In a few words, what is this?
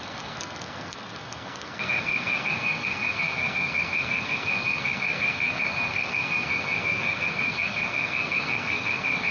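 insect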